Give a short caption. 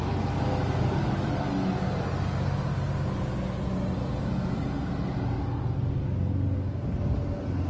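Sonalika DI 750 tractor's diesel engine running steadily under load while it pulls a trailer heaped with sand.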